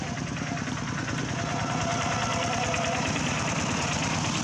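Vehicle engine running close by, a steady rumble that gets a little louder about two seconds in.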